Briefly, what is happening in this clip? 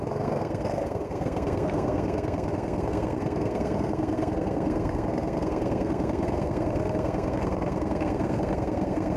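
Racing kart engine idling steadily at a constant speed, with no revving.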